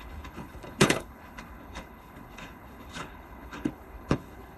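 Scattered clicks and knocks of a socket wrench and extension bar against a 10 mm bolt and the car's steel tailgate while the bolt is being undone, the loudest about a second in.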